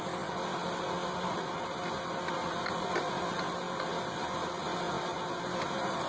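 Steady electrical hum over background hiss, with two faint ticks about two and a half seconds in.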